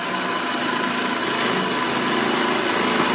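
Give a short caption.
Electric woodturning lathe running a cloth buffing wheel while a turned wooden Canton ball is pressed against it for polishing.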